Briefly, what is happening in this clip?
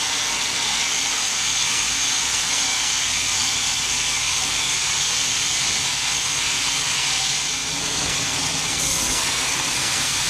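Large band sawmill running, its blade cutting lengthwise through a big mahogany log to slice off boards.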